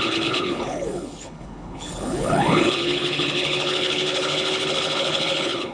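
TECO electric scooter's motor and belt-and-pulley drive running under throttle: a whine that rises in pitch, holds, falls away about a second in, then rises again and holds until it cuts off near the end. Over it is a harsh, fast, even rattling rasp from the drive, the noise of a faulty pulley.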